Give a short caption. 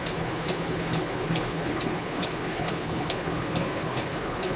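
Black Forest chalet-style cuckoo clock ticking steadily, its pendulum escapement giving an even run of sharp ticks.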